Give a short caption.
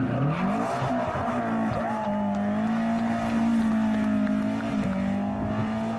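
Rally car engine at high revs passing close.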